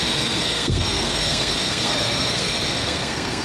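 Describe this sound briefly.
Steady rushing background hiss.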